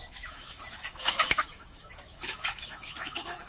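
Free-range village chickens calling faintly: a short falling call at the start, then clusters of brief clucks.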